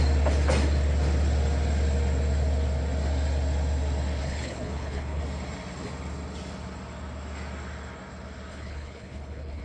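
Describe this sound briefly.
LIRR DE30AC diesel locomotive passing at the rear of a train of bilevel coaches.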